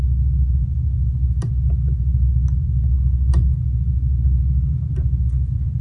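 Metal tweezers give a few light clicks, one every second or two, as they tap and pick at a painted wooden slat to lift off stencil pieces, over a steady low hum.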